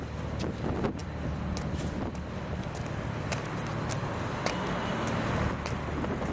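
Boat engine running steadily with a low drone, with wind on the microphone and a few sharp clicks.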